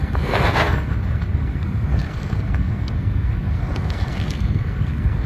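Low steady rumble of wind on the microphone, with a short hissing rustle just under half a second in and a few faint clicks.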